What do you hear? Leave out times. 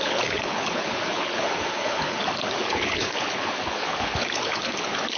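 Mountain stream running over stones, a steady babble of water with scattered light clicks.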